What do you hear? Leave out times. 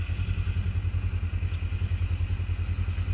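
John Deere 2020 tractor's diesel engine running steadily under load while it pulls a haybine cutting hay, with a faint clatter of the cutting machinery.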